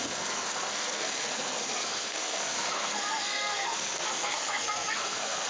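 Steady hiss of water spraying and pouring from lazy-river spray pipes and splashing onto the water. Distant voices call out about halfway through.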